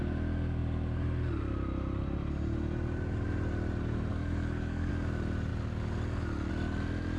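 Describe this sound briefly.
Yamaha TT-R125 dirt bike's single-cylinder four-stroke engine running steadily under way on a dirt track, heard up close from the rider's seat.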